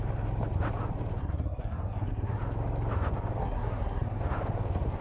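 Royal Enfield Himalayan's single-cylinder engine running steadily at low revs, its even thump over the rush of water at a stream crossing.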